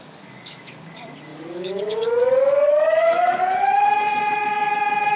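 Seismic-alert siren winding up about one and a half seconds in. Its pitch rises for a couple of seconds, then it holds a loud, steady tone, sounding the earthquake alert.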